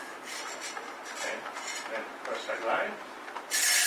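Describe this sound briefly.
Two sabre blades sliding and grating against each other as they engage.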